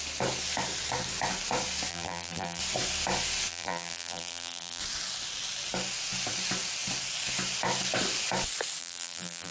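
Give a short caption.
Wooden spatula stirring grated boiled potato, green peas and chopped vegetables in a hot non-stick kadai over a steady frying sizzle.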